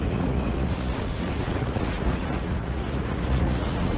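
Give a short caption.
Heavy wind buffeting the action camera's microphone at skiing speed, with a steady hiss of skis running over hard-packed snow.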